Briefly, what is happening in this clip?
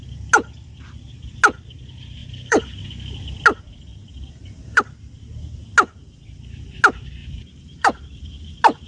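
Watercock calling.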